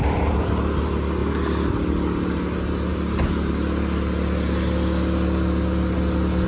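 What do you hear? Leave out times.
An engine idling steadily, a low even hum that holds one pitch throughout.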